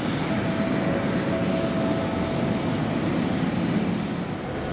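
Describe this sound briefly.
Boeing 777-300ER's GE90-115B jet engines at taxi idle.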